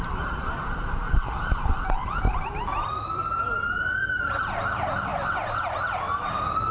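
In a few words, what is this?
siren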